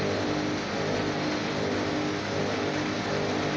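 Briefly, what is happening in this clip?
CRL800 copper wire shredding and granulating machine running steadily: a loud, even mechanical drone and hiss with a hum that pulses at a regular beat.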